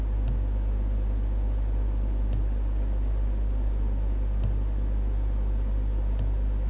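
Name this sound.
computer mouse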